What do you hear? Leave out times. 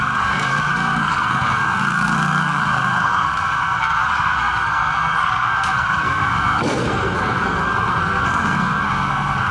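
Police car siren sounding loud and continuously in a fast warble.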